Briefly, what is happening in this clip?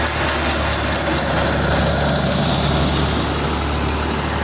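Pammi wheat thresher running at full speed while wheat bundles are fed in. It makes a loud, steady mechanical din with a constant low hum from its drive underneath.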